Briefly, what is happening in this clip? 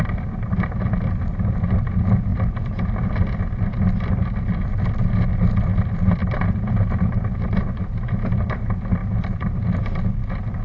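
Steady low rumble of travel with some wind on the microphone, heaviest in the bass, with no sudden sounds.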